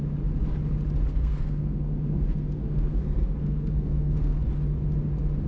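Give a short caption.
Steady cabin noise of an Airbus A320 taxiing after landing: engine and cabin hum with a constant low drone and a deep rumble.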